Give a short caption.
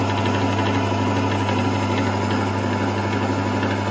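Emco Emcomat 7 bench lathe running with an empty chuck, not cutting: its 230 V single-phase motor and headstock drive give a steady hum with a faint higher whine.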